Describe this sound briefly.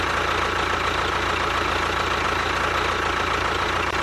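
Engine running steadily.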